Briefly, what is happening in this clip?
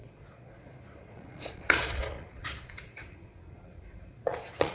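Cardboard packaging being handled: a white paperboard box slid open and its inner tray and inserts lifted out, giving scattered scrapes, rustles and soft knocks.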